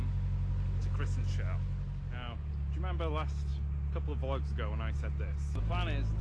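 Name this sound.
boat engine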